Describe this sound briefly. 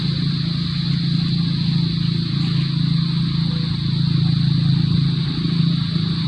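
Steady outdoor drone: an even, high insect buzz over a constant low hum.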